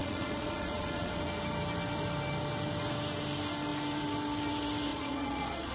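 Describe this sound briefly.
Handheld rotary tool with a fine burr grinding a small piece of clear quartz: a steady high whine over a gritty hiss.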